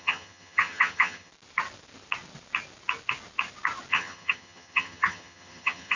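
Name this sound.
clicking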